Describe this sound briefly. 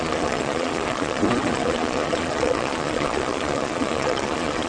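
Shallow stream running steadily over rocks.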